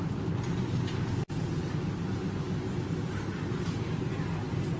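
Steady, loud low rumble of background noise at a street food stall, broken by a momentary dropout about one and a half seconds in.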